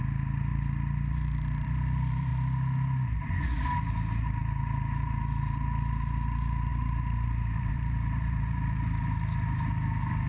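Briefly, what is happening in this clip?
Vehicle engine running steadily under way, with road and wind noise.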